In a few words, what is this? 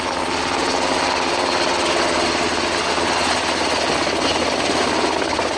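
helicopter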